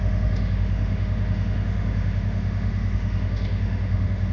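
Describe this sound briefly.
Steady low drone of the river car ferry's engine running as it crosses toward the ramp, with small birds chirping over it.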